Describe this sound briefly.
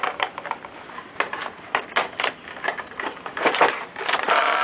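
HPI Firestorm RC truck's small nitro engine starting from cold.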